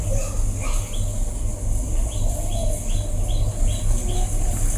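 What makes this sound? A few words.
animal calls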